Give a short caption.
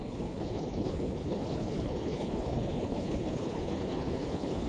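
Surf breaking on the beach, mixed with wind buffeting the microphone: a steady, low rushing noise.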